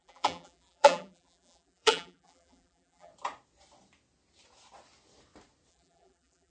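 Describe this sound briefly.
Irregular knocks and clatter of tools and sheet-metal parts being handled.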